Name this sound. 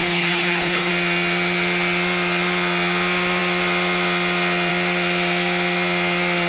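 chainsaw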